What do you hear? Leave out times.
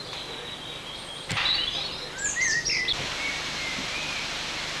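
Birds chirping over a steady outdoor hiss.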